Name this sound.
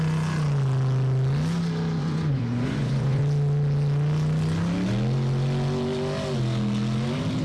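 truck engine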